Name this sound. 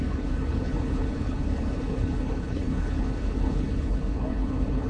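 train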